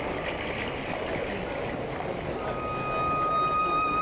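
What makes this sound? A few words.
subway train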